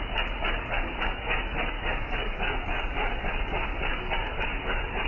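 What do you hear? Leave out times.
Motorboat engine running steadily, a fast, even chugging.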